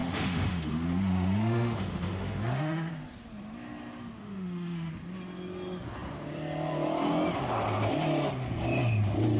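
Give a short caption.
Rally car engine on a gravel special stage, revving hard with its pitch climbing and dropping repeatedly through gear changes and lifts as the car approaches.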